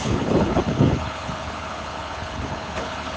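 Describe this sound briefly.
Grapple truck's engine running steadily while the hydraulic knuckle boom moves the grapple, with a steady whine throughout.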